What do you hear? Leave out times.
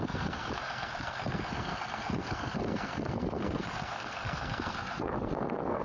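Case 2090 tractor's diesel engine running steadily under load while pulling a field cultivator through the soil, with wind buffeting the microphone.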